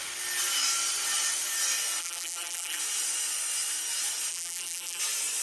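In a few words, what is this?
circular saw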